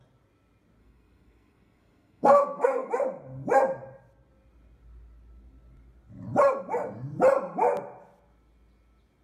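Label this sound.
dog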